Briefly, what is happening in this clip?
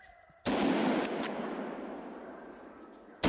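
Three hunting gunshots.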